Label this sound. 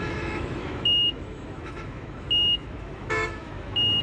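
reversing alarm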